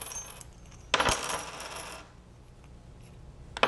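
Slotted metal masses clinking and clattering against one another and the weight hanger as weights are taken off a force-table hanger, with bright metallic ringing. A short clatter at the start, a louder bout about a second in, then another starting near the end.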